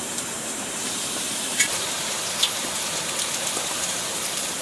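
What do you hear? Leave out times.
Steady rain falling on a tent.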